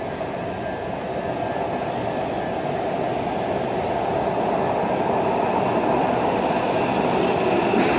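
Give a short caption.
Washington Metro train arriving in an underground station.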